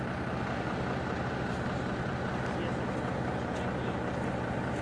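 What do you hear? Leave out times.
A large engine running steadily at idle, a constant low hum with an even rumble over it.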